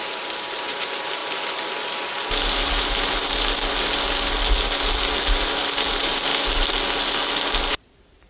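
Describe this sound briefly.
Vegetables and soy sauce sizzling in a hot oiled frying pan, a steady crackling hiss with a faint steady hum underneath.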